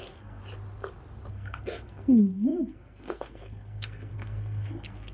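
Close-up chewing, biting and wet mouth clicks of people eating a seafood salad of shrimp, squid and rice noodles. About two and a half seconds in comes a short hummed "mm" that rises and falls in pitch.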